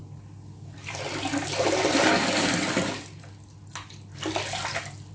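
Hands swishing a sponge through sudsy rinse water in a ceramic sink: one long slosh that swells and fades from about a second in, then two shorter splashes near the end as the sponge comes up out of the water.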